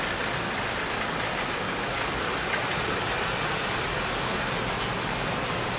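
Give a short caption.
City street ambience.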